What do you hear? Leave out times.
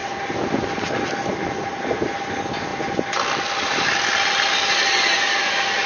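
Electric rotary polisher with a wool buffing pad running against a boat hull.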